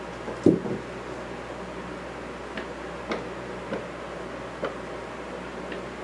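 Cats play-wrestling on wooden floorboards: one thump of a body hitting the floor just under a second in, then scattered light taps and clicks of paws and claws on the boards, over a steady low hum.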